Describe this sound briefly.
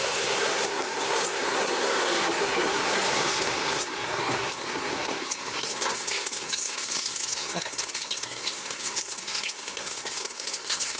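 Sel roti batter hitting hot ghee.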